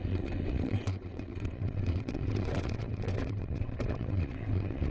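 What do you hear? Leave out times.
Steady wind rumble on the microphone over a mountain bike riding a rocky trail, with scattered knocks and clicks from the tyres and bike over loose stones.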